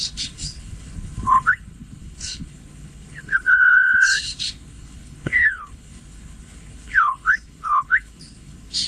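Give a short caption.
Young male common iora (sirtu) singing clear whistled notes, some held level and some sliding up or down.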